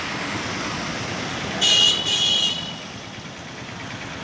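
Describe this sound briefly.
Steady city road traffic: car engines and tyre noise.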